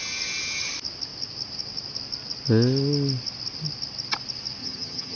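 Insect trilling steadily in rapid, even pulses at a high pitch, after a louder high hiss that cuts off abruptly about half a second in. A short voice sounds about two and a half seconds in, and a single sharp click about a second and a half later.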